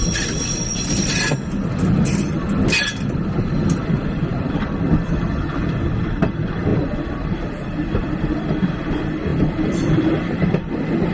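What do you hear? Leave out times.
Railway carriage running along the track: a steady rumble from the wheels and running gear with irregular clicks and knocks.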